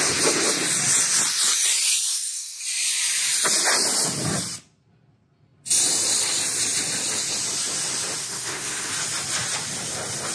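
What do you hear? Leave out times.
Compressed-air blow gun hissing steadily as it blows sanding dust off a freshly sanded car hood before paint.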